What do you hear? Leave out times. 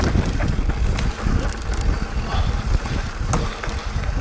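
2016 Santa Cruz Hightower 27.5 Plus mountain bike riding down a rocky dirt singletrack: tyres rolling over loose dirt and rock, with frequent knocks and rattles from the bike over bumps. Wind rumbles on the microphone throughout.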